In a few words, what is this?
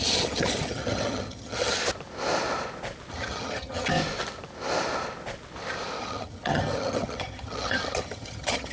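chimney pipe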